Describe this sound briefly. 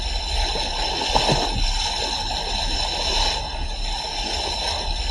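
Sea water rushing and splashing along the hull as a moving boat's bow cuts through the waves, over a steady low rumble.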